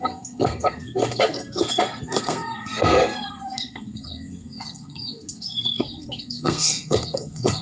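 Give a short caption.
Kitchen knife cutting through eggplant onto a plastic cutting board.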